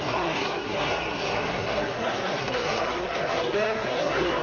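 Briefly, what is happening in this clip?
Twin-jet F-4 Phantom II fighters taking off: loud jet engine noise from their J79 turbojets.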